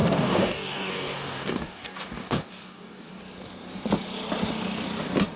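Packing tape on a cardboard carton being slit with a cutter and pulled open, a loud ripping scrape at the start, then cardboard flaps being pulled back with rustling and a few sharp knocks.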